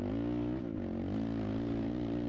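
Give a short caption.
Off-road motorcycle-type engine running steadily under riding.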